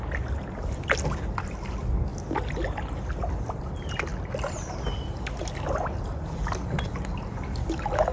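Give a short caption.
Kayak paddle strokes in calm water: dips, drips and small splashes at irregular intervals over a steady low rumble.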